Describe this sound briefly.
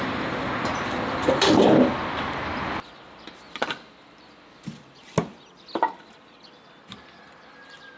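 Split firewood logs being lifted from a woodpile and set into a steel wheelbarrow.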